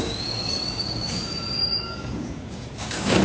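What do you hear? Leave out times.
New York City subway train of R68A cars braking to a stop with a high, slightly rising wheel squeal over the running rumble.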